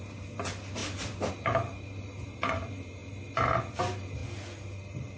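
Wooden spoon knocking and scraping in a stainless steel frying pan as butter melts: several short knocks, some with a brief metallic ring, over a faint steady low hum.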